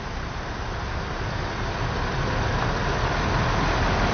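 Train passing close by: a steady rumbling noise that grows louder.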